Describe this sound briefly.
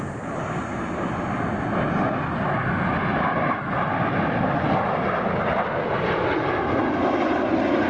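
Twin-engine jet noise from two Blue Angels F/A-18 Super Hornets flying past in formation.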